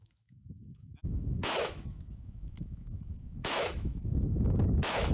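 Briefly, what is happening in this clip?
Six rifle shots at uneven spacing from a Bushmaster AR-15 in .223 and a Riley Defense AK-pattern rifle in 7.62x39mm, fired at bulletproof plastic airplane window panels, which they go through.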